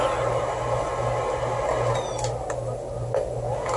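Near-quiet room with a faint steady low hum and a single sharp click a little over three seconds in: a button press on a laptop being hard-reset.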